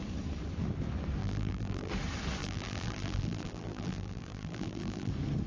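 Wind buffeting the microphone of a moving camera, over the low rumble of an e-bike's fat tyres rolling on packed snow. A stretch of louder hiss comes a little past one and a half seconds in.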